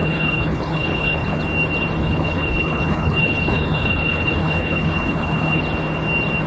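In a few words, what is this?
engine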